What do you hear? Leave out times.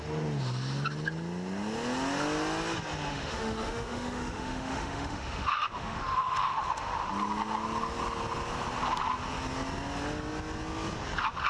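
1998 BMW E36 M3's inline-six engine working hard on an autocross course.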